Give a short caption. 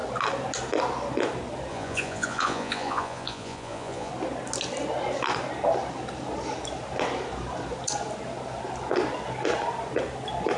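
A person biting and chewing something crunchy close to the microphone, with irregular sharp crunches and mouth clicks.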